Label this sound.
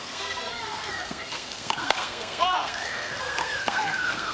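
handball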